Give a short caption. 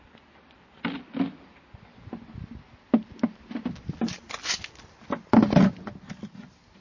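Plastic clicks, knocks and thumps from handling the clear tank and lid of a washing vacuum cleaner, its motor not running.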